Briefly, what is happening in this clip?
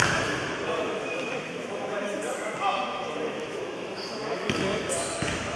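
Indistinct chatter of several voices in a large echoing room, mixed with frequent knocks and thuds.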